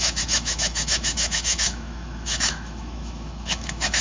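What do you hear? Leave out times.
Hand nail file rasping on an acrylic nail in quick back-and-forth strokes, shaping the edges of a short almond nail. The filing comes in runs broken by short pauses.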